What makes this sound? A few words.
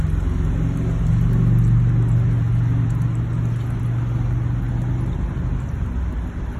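vehicle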